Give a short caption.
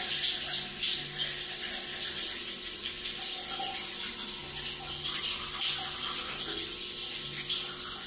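Shower spray running steadily, water pattering down in a small bathroom, with faint irregular ticks.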